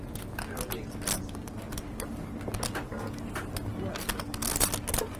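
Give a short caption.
Poker chips clicking against each other as they are handled and shuffled in the fingers at the table: irregular light clicks throughout.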